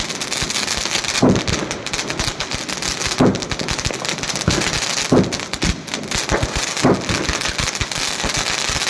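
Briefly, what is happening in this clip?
Multi-shot skyshot fireworks cake firing: a dense, continuous crackle from gold crackling effects.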